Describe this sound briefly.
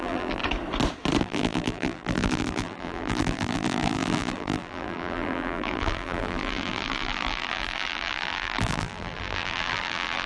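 Aerial fireworks display.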